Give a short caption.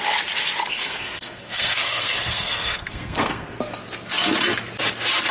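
Old grease being wiped and scrubbed out of an 80 Series Land Cruiser's front axle spindle by hand: irregular rubbing strokes throughout.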